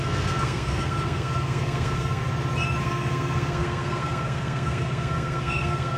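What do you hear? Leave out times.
Loaded coal hopper cars of a heavy freight train rolling slowly past: a steady rumble of wheels on rail with scattered small clicks, and a thin, steady high-pitched squeal over it.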